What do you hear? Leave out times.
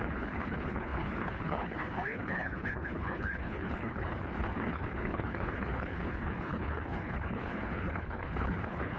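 Saturn V rocket's first-stage engines at the Apollo 11 liftoff: a loud, steady rumble heard through a narrow, radio-like archival broadcast recording.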